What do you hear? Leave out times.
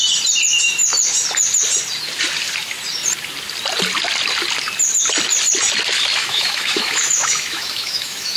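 Small songbirds singing.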